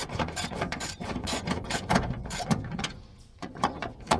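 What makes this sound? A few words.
ratchet wrench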